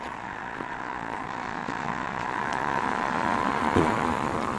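A car passing close by on the road, its tyre and engine noise swelling to a peak about four seconds in and then fading, with light footsteps on pavement.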